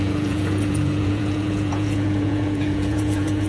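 A steady low hum under faint room noise.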